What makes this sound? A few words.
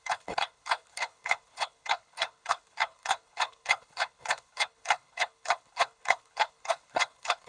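clock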